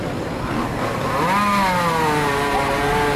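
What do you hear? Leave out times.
Street traffic running steadily.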